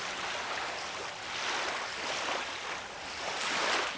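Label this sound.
waves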